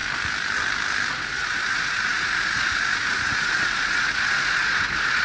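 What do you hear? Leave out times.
Rivarossi H0 'sogliola' model locomotive's small electric motor running along the track with a steady whine, growing gradually louder as it comes closer.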